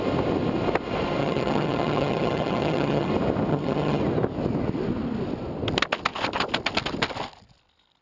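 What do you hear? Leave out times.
Electric motor and pusher propeller of a Bixler 1.1 foam model plane running steadily, heard from the onboard camera with a steady whine over wind noise.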